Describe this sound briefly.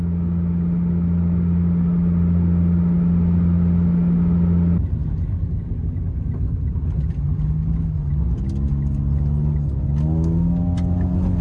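Car driving at highway speed, heard from inside.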